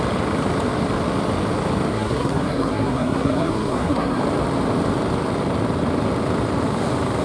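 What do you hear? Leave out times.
Steady drone of a fishing boat's engine over the continuous rush of surf.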